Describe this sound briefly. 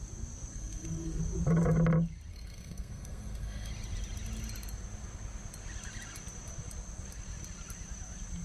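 Steady high chirring of night insects over a low rumble.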